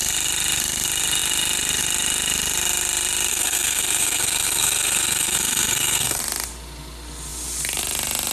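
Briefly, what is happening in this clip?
GRS GraverMax pneumatic handpiece hammering rapidly and steadily, folding the metal walls of a channel (partial bezel) setting down over a diamond center stone.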